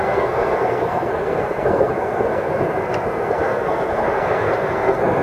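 Steady rushing noise of water around a sea kayak moving through small surf near the shore.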